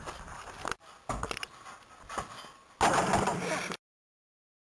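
Camera handling noise: knocks and rubbing on the microphone while the camera is swung about, with a loud rush of noise about three seconds in. The sound then cuts off abruptly.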